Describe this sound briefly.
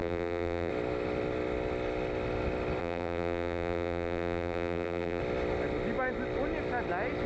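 Simson Star moped's 50 cc two-stroke single-cylinder engine running at steady cruising revs, about 30 km/h, heard from the saddle with wind rumble on the microphone. The pitch holds level throughout.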